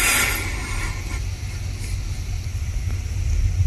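A soft exhale, like a sigh, in the first half second, then near quiet with only a faint low rumble.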